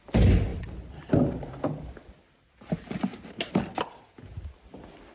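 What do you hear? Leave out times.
A string of separate thunks and knocks.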